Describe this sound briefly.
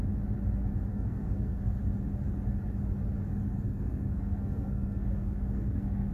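Steady low rumble of a container ship underway, with a constant hum from its engine and machinery, unchanging throughout.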